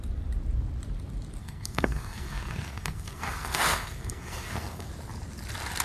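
Footsteps crunching through dry leaf litter, faint at first with a few small clicks, then a louder rustling step about two-thirds of the way in and more steps building near the end.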